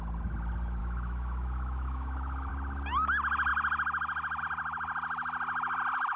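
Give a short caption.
Emergency vehicle siren.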